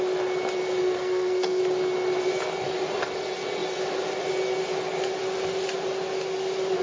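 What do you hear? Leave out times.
Kitfort stick vacuum cleaner running steadily: a constant motor hum on one held pitch under a rush of air.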